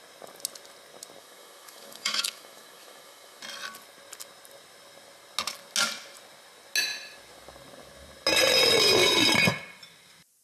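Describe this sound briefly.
Metal kitchen tongs clinking and tapping against an enamelled cast-iron pot while chicken thighs are set into the stock, a few scattered clicks.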